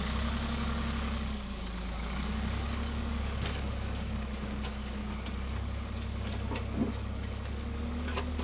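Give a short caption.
Ford 555 backhoe's diesel engine running under load while the hydraulics push over a tree.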